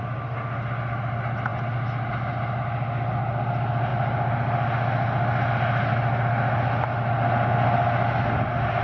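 Diesel locomotive engine running as it hauls a passenger train, a steady low drone that grows gradually louder.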